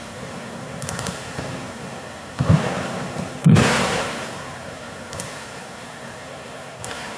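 Computer mouse clicks at a desk, with two louder knocks about two and a half and three and a half seconds in, the second the loudest with a short fading tail, over a faint steady hum.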